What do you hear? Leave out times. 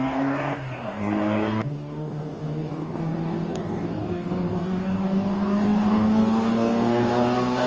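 Hatchback race cars, a Seat Ibiza among them, accelerating hard up a hill-climb course one after another. Each engine climbs in pitch and drops back at every upshift, and the pitch falls steeply as a car passes close by.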